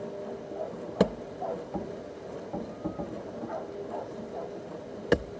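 Manual push plow being worked through dry soil: two sharp clicks about four seconds apart, with faint short squeaks between them.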